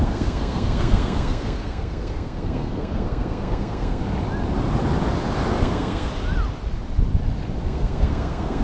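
Small waves breaking and washing up onto a sandy beach, the surf swelling and ebbing, with wind buffeting the microphone.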